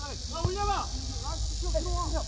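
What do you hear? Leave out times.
Cicadas buzzing steadily in the trees.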